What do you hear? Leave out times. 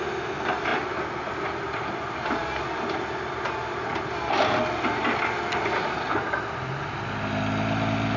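Komatsu PC130 hydraulic excavator's diesel engine running steadily as it digs dirt and rock, with several sharp clanks and knocks from the bucket and rocks.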